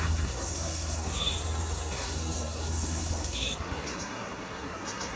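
Crickets and other insects trilling steadily in the evening, with a few short chirps, over a low rumble. About three and a half seconds in, the rumble and much of the trilling drop away, leaving a quieter background with a few faint chirps.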